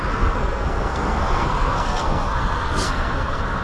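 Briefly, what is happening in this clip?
Steady rushing noise of wind on a GoPro 10's microphone while riding a bicycle.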